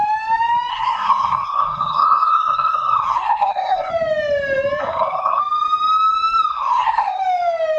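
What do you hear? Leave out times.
Vehicle siren wailing in slow cycles.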